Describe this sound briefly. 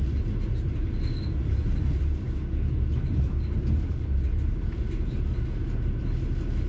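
Passenger train running, a loud steady low rumble.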